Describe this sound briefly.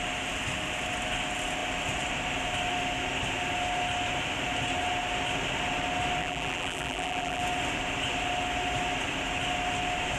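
PCB assembly machinery running, with a board conveyor moving circuit boards.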